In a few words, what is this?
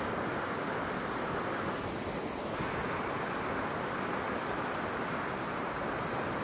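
creek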